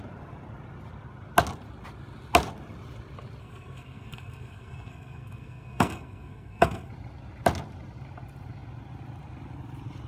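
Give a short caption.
A heavy cleaver chopping fish on a wooden stump block: seven sharp chops at uneven gaps.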